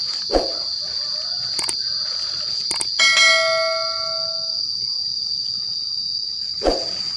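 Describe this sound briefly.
Steady high-pitched insect drone, over faint rustling of tent fabric.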